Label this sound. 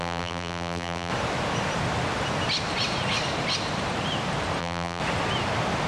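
birds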